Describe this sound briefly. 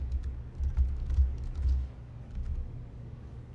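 Typing on a computer keyboard.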